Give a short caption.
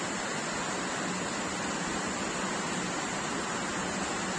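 Heavy rain pouring steadily onto trees, lawns and buildings.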